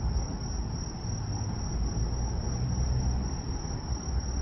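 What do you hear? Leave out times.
Crickets trilling in one steady, unbroken high tone, over a low rumble.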